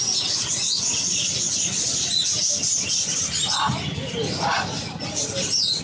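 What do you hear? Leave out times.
A flock of budgerigars chattering and warbling without a break, a dense high twittering, with a few louder, lower calls breaking through now and then.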